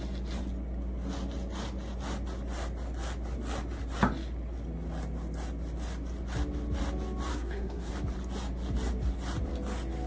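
Large kitchen knife shredding a half head of cabbage on a wooden cutting board: quick, even slicing strokes, about four a second, each stroke cutting through the leaves onto the board.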